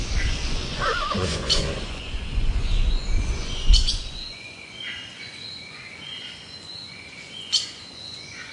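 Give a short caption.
Ponies whinnying.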